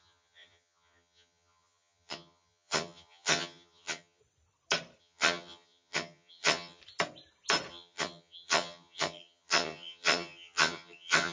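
Hammer blows on metal, starting about two and a half seconds in and repeating steadily about twice a second, each with a short ring, during assembly of a Kamco power tiller gearbox.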